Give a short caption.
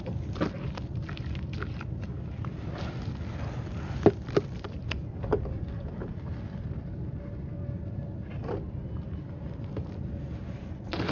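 Fingers crumbling crunchy dirt chunks in a plastic tub: a run of small gritty crackles and clicks.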